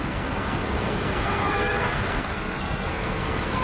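Dense road traffic on a wet street: a steady rumble of engines and tyre noise. A car horn sounds briefly about one and a half seconds in, and another steady horn tone begins near the end.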